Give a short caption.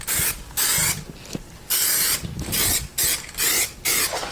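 Aerosol spray can of trim black paint hissing in a quick series of short bursts, about a dozen, as a first coat goes onto a car's underbody.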